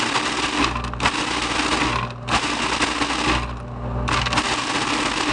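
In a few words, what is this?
food processor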